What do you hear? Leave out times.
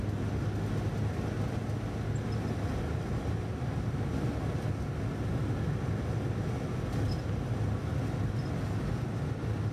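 Car driving at a steady speed: constant road and engine noise with a low drone.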